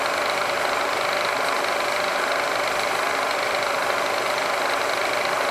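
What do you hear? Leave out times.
Milling machine spindle running a 3/8-inch two-flute end mill, a steady whine with no cutting yet: the cutter is being crept down toward the work surface to touch off and set Z zero.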